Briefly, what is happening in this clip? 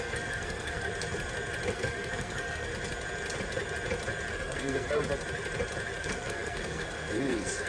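KitchenAid tilt-head stand mixer motor running steadily while its flat beater creams butter and cream cheese.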